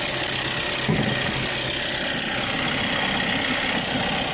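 Audi A6 2.0 TDI four-cylinder diesel engine idling steadily. There is a short knock about a second in.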